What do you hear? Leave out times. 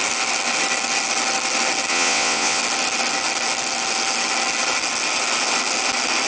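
Lincoln MIG-Pak 10 wire-feed welder's arc crackling and buzzing steadily while laying a long bead on a steel beam.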